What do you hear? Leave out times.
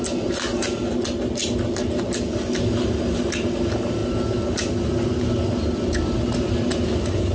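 Fingers mixing rice and chicken curry on a metal plate: scattered sharp clicks over a steady low hum.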